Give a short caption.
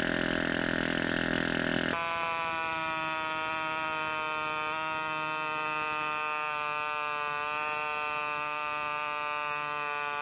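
Pneumatic air hammer (air chisel) hammering without a break on a steel socket set on top of a copper ground rod, driving the rod into the ground.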